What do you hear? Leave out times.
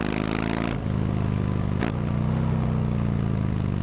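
Yamaha MT-01's big V-twin engine under way, its pitch rising as the throttle opens and falling off several times as the bike winds through bends. Several surges of rushing noise come and go over it.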